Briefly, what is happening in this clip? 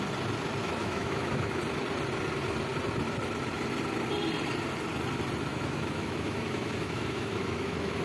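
Tractor diesel engine running steadily.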